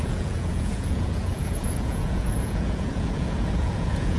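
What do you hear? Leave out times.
Double-decker tour coach driving along a city street: a steady low engine rumble with traffic noise.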